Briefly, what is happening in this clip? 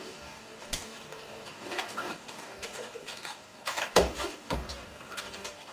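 Hand-held wood carving gouge cutting into a wooden board: short scraping cuts, with a few sharp knocks.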